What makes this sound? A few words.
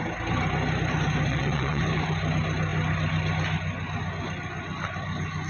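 forklift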